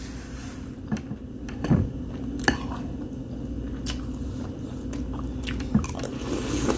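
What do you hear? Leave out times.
Metal spoon clinking against a ceramic cereal bowl while cereal is eaten.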